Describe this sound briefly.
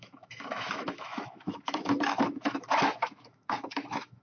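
Handling noise from a clear plastic mini-helmet display case and its cardboard box.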